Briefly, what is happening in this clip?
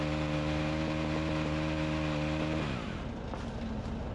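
Chainsaw revved up in short bursts several times.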